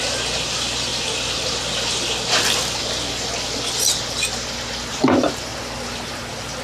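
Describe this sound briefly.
Water splashing and dripping from a dip net lifted out of a live seafood tank, over a steady hiss of water. There are a few short splashes or knocks.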